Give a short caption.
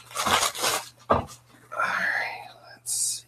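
Packing material rustling and crinkling in several short bursts as a graded comic slab is pulled out of a cardboard shipping box.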